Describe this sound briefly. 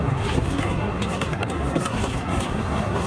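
Steady road traffic noise, with scattered light clinks of a steel ladle against a steel pot as curry is stirred and scooped.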